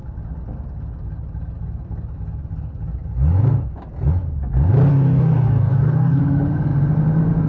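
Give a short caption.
Classic car engine heard from inside the car, running steadily with a slowly falling pitch as it slows.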